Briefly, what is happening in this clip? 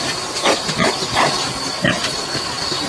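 Dry banana leaves rustling and crackling in irregular bursts as they are piled up and a heavily pregnant sow noses and pushes through the heap.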